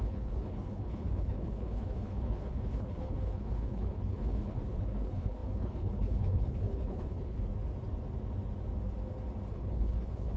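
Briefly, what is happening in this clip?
Steady low drone of a vehicle's engine and tyres heard from inside the cab while driving at highway speed.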